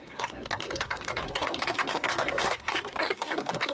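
Scattered hand clapping, many quick irregular claps densest in the middle, over voices.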